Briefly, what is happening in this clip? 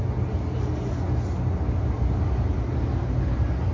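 Steady low outdoor rumble, strongest in the bass.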